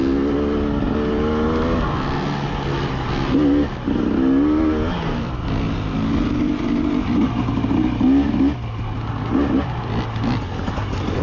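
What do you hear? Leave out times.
Husqvarna TE300 fuel-injected two-stroke dirt bike engine being ridden hard, revving up and down with the throttle in repeated rising and falling sweeps.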